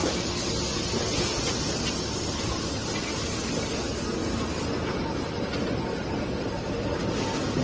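Kitchen towel paper converting line running: a steady mechanical rumble and hiss from its rollers and drives, with a light knock just after the start and another near the end.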